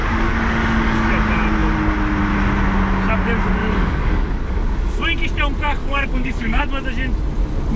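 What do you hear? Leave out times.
Honda S2000's naturally aspirated four-cylinder VTEC engine under full-throttle acceleration, heard from inside the cabin.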